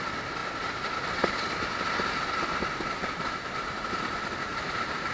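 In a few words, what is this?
river rapids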